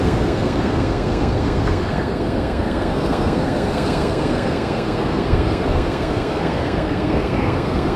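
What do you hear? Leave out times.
Surf breaking and washing over a rocky reef shore, a steady rushing noise, with wind buffeting the microphone.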